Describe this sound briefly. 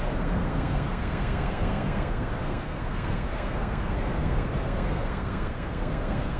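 Honda 125 cc Cub motorcycle's single-cylinder engine and exhaust running at a steady road speed, with wind rushing over the microphone.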